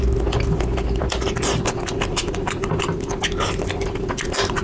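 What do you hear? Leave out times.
Close-miked eating of mutton curry and luchi by hand: wet chewing, lip smacks and many small mouth clicks, over a steady low hum.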